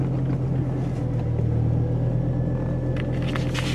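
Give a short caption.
2006 Hummer H3's 3.5-litre inline-five idling steadily just after a cold start, heard from inside the cab.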